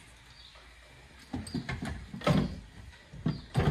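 A quiet stretch, then from about one and a half seconds in a series of loud, irregular knocks and clunks, six or so, from something being handled.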